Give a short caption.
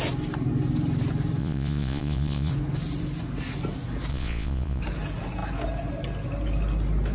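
Close-miked chewing of a hand-fed mouthful of spicy liver and tripe curry: wet mouth sounds with a few sharp clicks.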